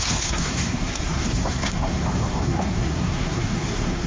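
A brown hen clucking, a quick run of short clucks about halfway through.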